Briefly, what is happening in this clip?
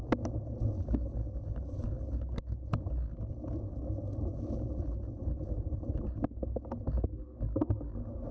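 Mountain bike riding fast over a bumpy dirt trail: a steady low rumble of knobby tyres and wind on the microphone, with frequent rattles and clicks from the bike jolting over bumps.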